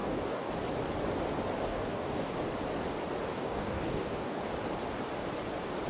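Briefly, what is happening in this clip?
Steady rushing noise of flowing water.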